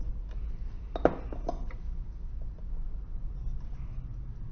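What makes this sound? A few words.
tweezers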